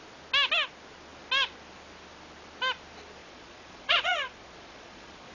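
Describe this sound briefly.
Rubber duck squeaky toy squeezed.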